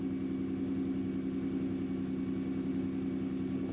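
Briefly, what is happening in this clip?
A car door shuts.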